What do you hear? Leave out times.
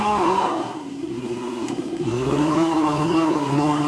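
Muscle car V8 engines revving hard and accelerating.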